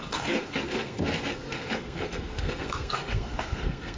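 Biting into and chewing crunchy chocolate biscuits, with small irregular crunches.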